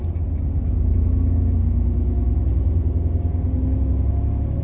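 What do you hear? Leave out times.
Alexander Dennis Enviro 400 double-decker bus on a Dennis Trident chassis on the move, heard from a seat in the saloon: a steady low engine and road rumble.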